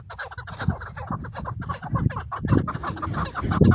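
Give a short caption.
Chukar partridges calling, a long run of rapid clucking chuck notes, over a low rumbling noise.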